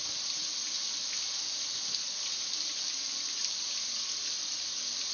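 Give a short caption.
Garden hose spray nozzle running steadily, water splashing onto a metal gas grill and running off its lid and control panel in a continuous hiss.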